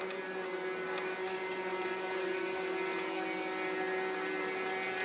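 A steady electrical hum with a buzzy ring of higher overtones, level throughout, with a few faint ticks.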